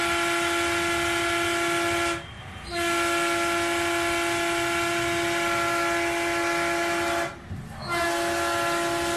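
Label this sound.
train horn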